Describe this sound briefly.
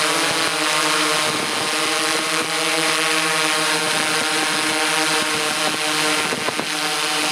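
Quadcopter drone's propellers buzzing steadily overhead as it hovers, an even pitched whine.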